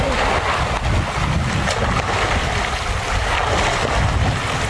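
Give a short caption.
Loud wind noise buffeting the microphone over a steady rush of water, with a low rumble.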